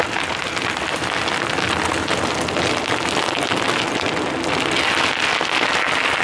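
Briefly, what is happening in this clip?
Bicycle tyres rolling over a gravel path: a continuous crunching hiss full of small clicks from the stones.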